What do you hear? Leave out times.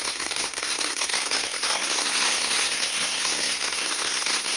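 Ground fountain firework spraying sparks and coloured stars, with a dense, continuous crackle of many small pops.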